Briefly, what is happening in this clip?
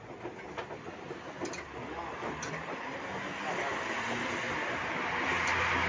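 A car passing on the street below.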